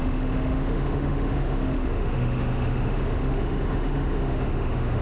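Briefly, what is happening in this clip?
Quest Kodiak's PT6 turboprop engine and propeller running steadily at taxi power, with a high turbine whine over the engine drone that wavers slightly in pitch.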